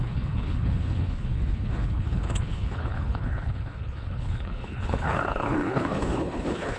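Wind buffeting the microphone over the rush of water past a windsurf foil board under sail, with a brighter hiss of water about halfway through. A faint thin whistle comes in near the end.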